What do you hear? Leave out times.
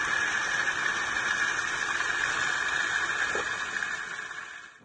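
A boat's outboard propeller churning water, heard through a waterproof camera at and below the waterline.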